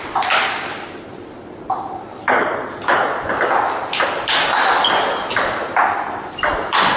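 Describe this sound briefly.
Table tennis ball clicking rapidly off bats and table in a rally. After a lull the ball is bounced again in sparser clicks between points.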